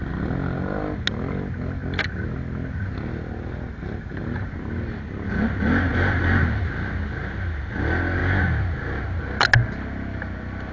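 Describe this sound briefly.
ATV (quad bike) engine running and revving up and down while riding off-road over mud.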